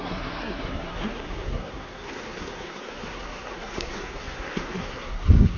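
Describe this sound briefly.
Small sea waves washing against a rocky shore in a steady hiss.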